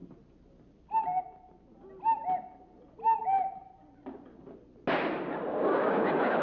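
Cuckoo clock calling 'cuck-oo' three times, each a falling two-note call about a second apart. About five seconds in, a sudden loud bang breaks in and turns into a steady roar of noise.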